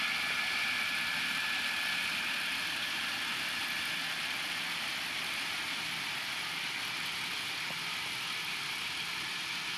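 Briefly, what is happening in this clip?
Yanmar AW6120 rice combine harvester running under load as it cuts and threshes rice.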